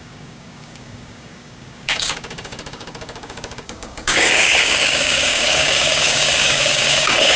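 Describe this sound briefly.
Gaggia Babila super-automatic espresso machine running its carafe quick-clean cycle.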